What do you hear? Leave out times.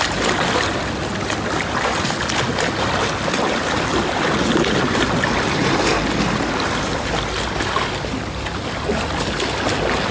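Sea water splashing and lapping around a swimmer doing front crawl, a steady wash of water noise with a low steady hum underneath.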